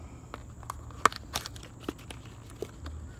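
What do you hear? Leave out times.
Scattered sharp clicks and light rustling of handling noise.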